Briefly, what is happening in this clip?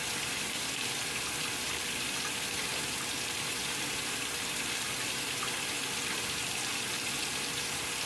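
Maytag Centennial top-load washer filling its tub during the sensing stage of a delicate cycle: a steady, unbroken rush of water pouring in.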